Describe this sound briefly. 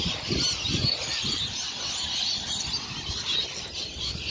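Footsteps and handling of a phone while walking.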